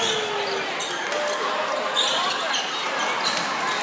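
Gym noise during a basketball game: crowd chatter and shouts in a large hall, with scattered sharp squeaks and knocks from play on the hardwood court. A drawn-out falling call fades out about a second in.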